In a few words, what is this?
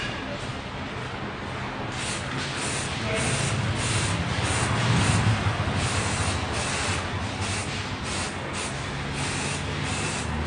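spray can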